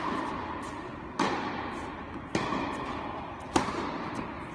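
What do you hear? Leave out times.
Tennis balls being struck with rackets and bouncing on an indoor court, each hit sharp and echoing around a large hall.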